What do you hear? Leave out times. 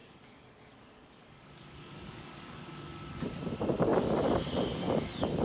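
Stainless-steel double-deck Sydney electric train passing close by along a platform.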